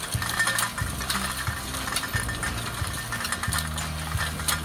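Tractor engine running steadily while an under-row hoe's blade cuts through stony soil, with stones clicking and clinking against the steel frame many times.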